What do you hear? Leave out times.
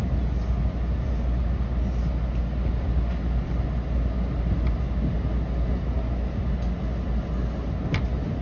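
JR West 227 series 'Urara' electric train running, heard from the driver's cab: a steady low rumble of the train on the rails.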